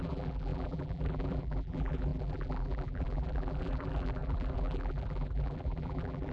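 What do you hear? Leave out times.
Steady, loud wind buffeting the microphone of a moving motorcycle, with road noise underneath.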